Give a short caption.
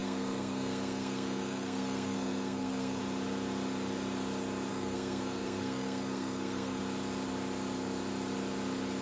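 Pressure washer running steadily, its pump motor humming under the hiss of the water jet on the soaked rug.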